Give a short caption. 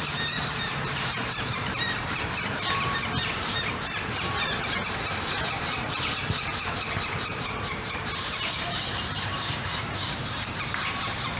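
Northern flicker nestlings at the nest hole giving their begging calls: a continuous high, rapidly pulsing squealing chatter, with a few louder bursts.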